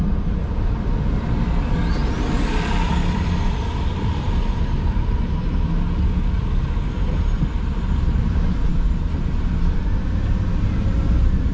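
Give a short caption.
A car driving in city traffic, heard from inside.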